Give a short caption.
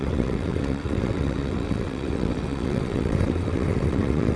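Triumph Explorer motorcycle's three-cylinder engine running under way, heard through steady wind rush.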